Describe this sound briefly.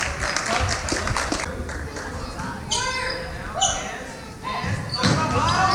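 Basketball bouncing on a hardwood gym floor during play, with the voices of spectators talking and calling out around it.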